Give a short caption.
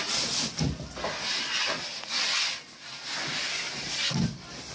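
Bread dough being handled on a wooden board: rubbing and shuffling, broken by a few sharp thuds as rounds of dough are slapped down.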